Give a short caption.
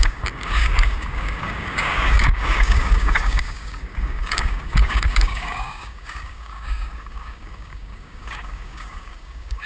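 Skis hissing and scraping through snow in a series of turns, the swooshes coming in waves with quieter gliding between, over a low rumble of wind buffeting the camera microphone.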